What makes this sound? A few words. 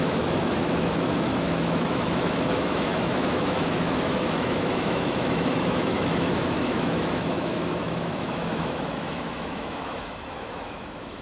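freight train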